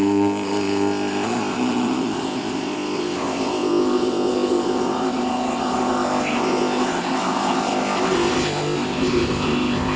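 Mahindra 585 tractor's diesel engine revving up and held at high, steady revs under throttle. It dips briefly, then climbs a step higher near the end.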